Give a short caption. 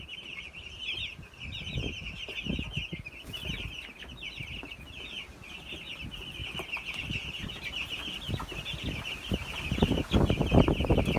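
A flock of eleven-day-old broiler chicks peeping without pause, a dense chorus of high chirps.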